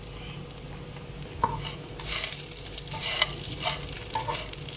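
A spatula stirring and scraping cooked poha (beaten rice) uppumavu around a pan as salt is mixed in. It is quiet at first, then comes in irregular scraping and rustling strokes from about one and a half seconds in.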